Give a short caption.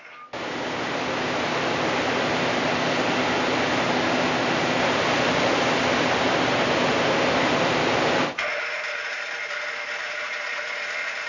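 CNC lathe thread-milling stainless steel with a 14-flute shell mill spinning at 4,000 rpm.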